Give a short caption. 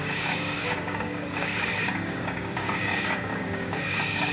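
Motor-driven gem-grinding machine with stacked grinding wheels running with a steady hum, while a small agate stone is pressed against a wheel by hand.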